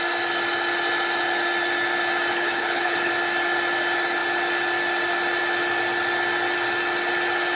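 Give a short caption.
A 300 W hot air gun switched on with a click. Its fan motor spins up to a steady whine over a rushing fan hiss.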